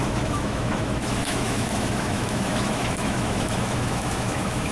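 Eels sizzling and crackling in a wire grill basket under a gas broiler at the unsauced shirayaki stage, over a steady low hum. A sharp metal clank about one and a half seconds in as the basket is handled.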